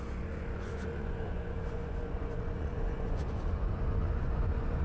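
Motor scooter's small engine running as it rides along, with a steady hum and road and wind noise that grow gradually louder as it gathers speed.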